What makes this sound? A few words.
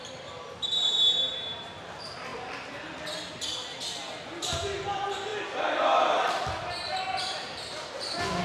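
scoreboard horn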